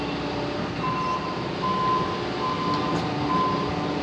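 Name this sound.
excavator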